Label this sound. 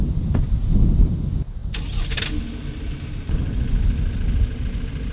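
pickup engine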